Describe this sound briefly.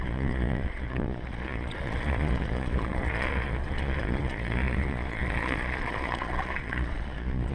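Wind buffeting a GoPro Hero3's microphone while a Commencal Supreme downhill mountain bike rattles and its tyres rumble over a rocky gravel trail at speed. The noise is steady.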